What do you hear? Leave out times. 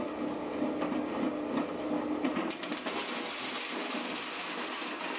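Small corn sheller running and stripping kernels off the cobs, a continuous mechanical crushing noise.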